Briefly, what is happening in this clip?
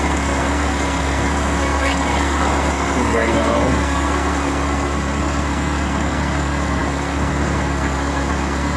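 Ferrari 360 Spider's V8 engine idling steadily.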